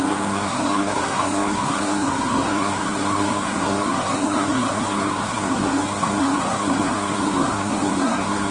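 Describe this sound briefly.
Blomberg WNF9448 washing machine drum and motor spinning steadily in a low-speed final spin at about 300 rpm, with an even motor hum and whine.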